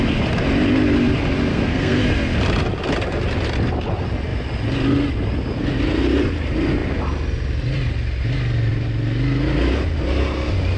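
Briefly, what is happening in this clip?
Yamaha Ténéré 700's parallel-twin engine running under way on a dirt track, the revs rising and falling as the throttle is worked, with wind noise and occasional knocks over the bumpy surface.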